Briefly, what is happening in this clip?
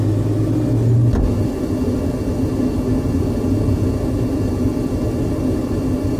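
Steady whir of a laser engraver's fans and air-assist pump running, the laser not yet firing.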